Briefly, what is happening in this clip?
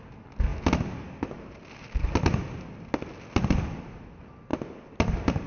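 Aerial firework shells bursting in quick succession: sharp bangs, often several close together, each trailing off in an echoing rumble.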